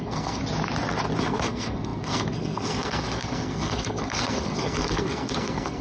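Newspaper and plastic packing crinkling and rustling as plants are unwrapped from a shipping box, with scattered small crackles and one sharper crack about one and a half seconds in.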